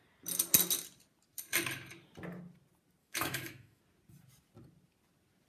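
Hands handling knitting tools on a wooden tabletop and in a basket of knitting needles: three short bursts of clattering and rustling, followed by a couple of faint knocks.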